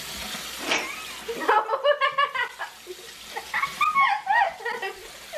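Bathroom sink tap running into the basin while water is splashed onto a face. From about one and a half seconds in, giggling and laughter take over.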